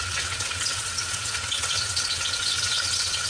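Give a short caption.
A piece of salted fish sizzling steadily as it fries in a little hot oil in a wok.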